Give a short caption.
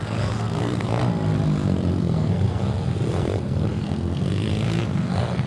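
Several motocross dirt bikes racing, their engines revving up and down with overlapping pitches that rise and fall.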